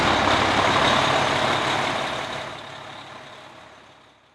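Aerial ladder fire truck's diesel engine running steadily, then fading away over the last two seconds or so.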